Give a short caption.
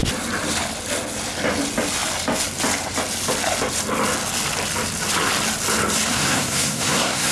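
Raw chicken pieces in a red chili powder, salt and ginger-garlic paste marinade squelching as a plastic-gloved hand mixes them by hand in a steel bowl: an uneven, continuous run of small wet squishes.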